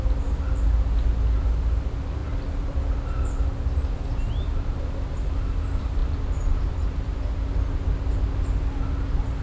kinzweiler, kinzweiler burg, weg unter bäumen
nachmittags unter birken und weiden auf weg zur burg, leichte winde bewegen die umgebenden blätter, verkehr von der strasse im hintergrund
soundmap nrw: social ambiences, topographic field recordings